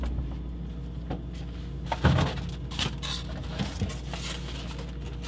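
Kitchen handling sounds: a handful of scattered knocks and clatters as dishes and containers are moved, the loudest about two seconds in, over a low steady hum.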